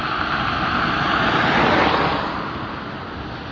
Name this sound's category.
Soundscapes > Urban